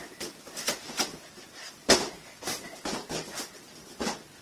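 Air-filled party balloons being kicked and bumping along a hallway floor among children's running footsteps: a string of irregular short thumps and knocks, the sharpest a little after two seconds in.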